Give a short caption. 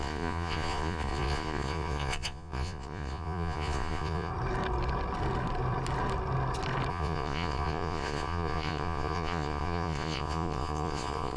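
Mountain bike rolling over a bumpy dirt trail, with many sharp knocks and rattles over a low rumble.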